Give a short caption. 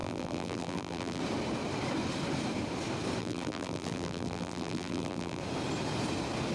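Container freight wagons rolling past close by, wheels clicking irregularly over rail joints under a steady rumble.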